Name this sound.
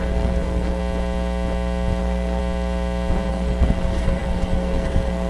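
mains hum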